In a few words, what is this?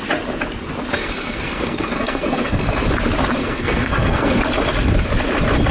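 mountain bike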